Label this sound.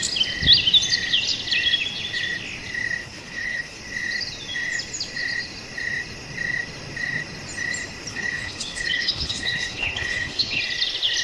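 insect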